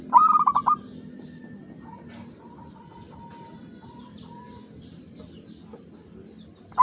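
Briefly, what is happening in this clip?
Zebra dove (perkutut) singing: seven cooing phrases, each a quick stutter of repeated notes.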